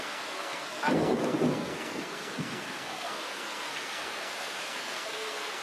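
Heavy rain falling steadily, with a short, loud rumble of thunder about a second in.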